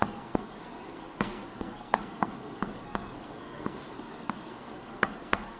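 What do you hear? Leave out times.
Chalk writing on a blackboard: irregular clusters of sharp taps and short scratches as letters are written.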